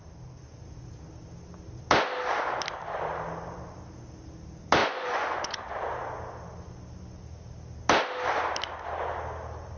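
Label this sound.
revolver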